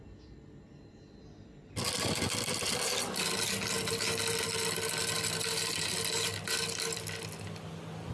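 Metal spoon stirring ice cubes in a tall tumbler of iced tea: a rapid clinking rattle that starts suddenly about two seconds in and lasts about five seconds, fading toward the end, then two sharp clicks near the end.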